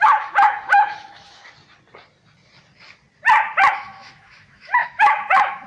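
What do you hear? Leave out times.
A pack of dogs barking in quick groups of two or three barks, with pauses between, as they hold a wild cat at bay.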